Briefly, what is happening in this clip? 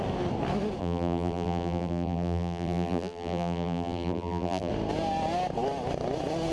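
2003 Yamaha YZ125's 125cc two-stroke single-cylinder engine revving hard at race pace, its pitch climbing and dropping again and again through gear changes.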